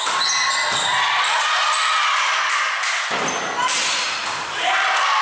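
Volleyball rally in a large sports hall: several sharp slaps of hands and arms striking the ball, amid high-pitched shouting from the young players and onlookers, echoing off the hall.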